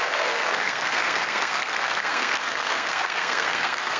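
Audience applauding, a steady burst of many hands clapping.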